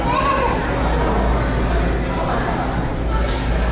Keelung, Taiwan - inside the Visitor Center
inside the Visitor Center, Sony PCM D50 + Soundman OKM II